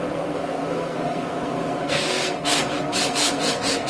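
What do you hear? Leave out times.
Roland print-and-cut machine running a perforated cut: a faint steady motor hum.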